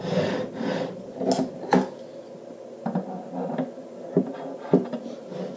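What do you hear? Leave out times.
Metal tools and aluminium extrusion parts being handled on a wooden workbench.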